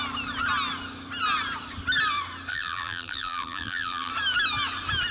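A flock of birds calling, many short overlapping honking calls one after another, over a steady low hum.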